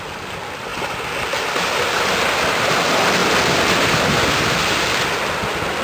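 Rushing wind on the microphone mixed with the wash of harbour water. It swells about half a second in and eases near the end.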